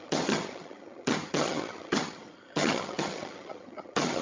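Maximum Showtime multi-shot firework cake firing: a string of about nine sharp bangs at uneven intervals, each trailing off quickly.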